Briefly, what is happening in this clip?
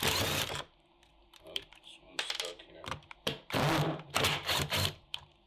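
Power driver with a Torx bit spinning screws out of a DeWalt 18V battery pack's plastic case, in a series of short bursts with brief pauses between them.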